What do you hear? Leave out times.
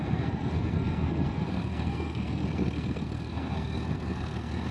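Sonalika DI-50 RX tractor's diesel engine running steadily under load as it churns a flooded paddy field with a rotary implement.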